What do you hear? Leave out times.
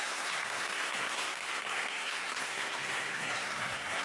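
Audience applause: many people clapping.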